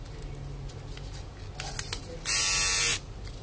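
Philips QG3322 cordless multigroom trimmer with a comb guide fitted, switched on for under a second about two-thirds of the way in: a steady electric buzz that starts and stops sharply. A couple of light clicks come just before it.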